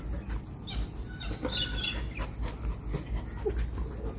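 Australian Shepherd dog panting faintly while it searches, with a few short bird chirps in the background.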